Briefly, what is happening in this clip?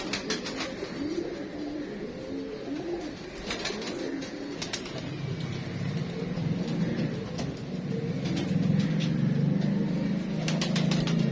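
Domestic pigeons cooing continuously, low and wavering, with a few sharp clicks.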